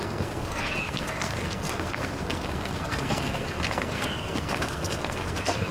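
Footsteps of several people walking on a paved path: a steady run of light, hard-soled steps.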